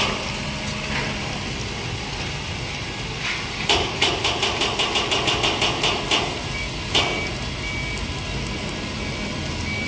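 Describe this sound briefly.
Engines of a forklift and a berthed ship running steadily with a low rumble. There are spells of rapid, evenly spaced clicking.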